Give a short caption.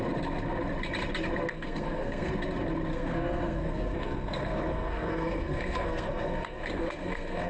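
Rally car engine heard from inside the cabin, working hard on a dirt stage, its revs repeatedly rising and falling as the driver accelerates, lifts and shifts. Frequent short knocks and rattles run through it.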